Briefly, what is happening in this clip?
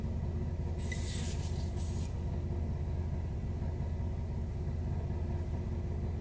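A glass eau de toilette bottle and its cap being handled: a few light clicks and taps, two of them sharper, and a few short hisses, over a steady low hum.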